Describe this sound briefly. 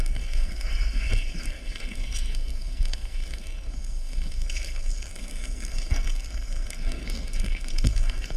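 A snowboard sliding through deep powder snow: a steady hiss of board and spray over a low rumble.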